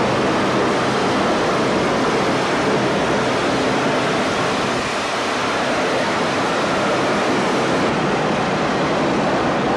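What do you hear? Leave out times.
Ultra-high-pressure water jet of an overhead hydrodemolition robot blasting concrete off a tunnel ceiling: a loud, steady rushing hiss of spray.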